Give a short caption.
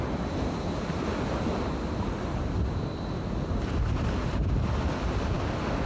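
Small surf waves breaking and washing up a sandy beach, with wind buffeting the microphone.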